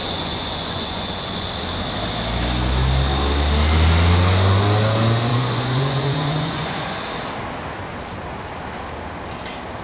Bitan Rd., 新店區, New Taipei City - Hot weather
Cicadas cry, Bird calls, Traffic Sound
Zoom H2n MS+ XY
New Taipei City, Taiwan, 1 August 2015, ~15:00